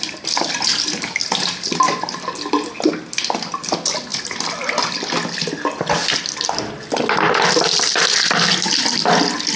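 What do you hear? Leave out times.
Water running out of an upside-down plastic bottle through a hole about a centimetre wide in its cap, the whirlpool draining and splashing into a sink with gurgles and small splashes.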